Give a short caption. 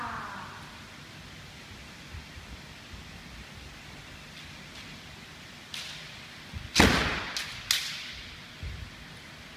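Kendo sparring.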